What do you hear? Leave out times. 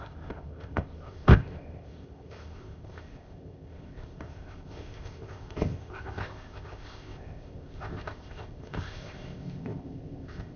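Scissors snipping through fabric, with the cloth rustling and sliding across the table as it is handled.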